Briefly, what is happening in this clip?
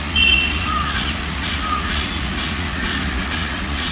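Birds chirping and calling, many short calls one after another, over a steady low rumble.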